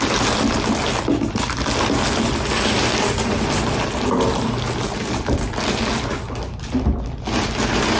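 Thin plastic packaging bag rustling and crinkling as it is pulled off a large electric pressure cooker and bunched up, with a few soft knocks among the rustle.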